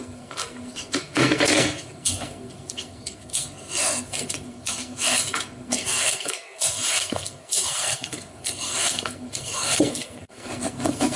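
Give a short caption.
A kitchen knife peeling the skin off a ripe mango: a run of short, irregular scraping strokes, with a few sharper clicks along the way.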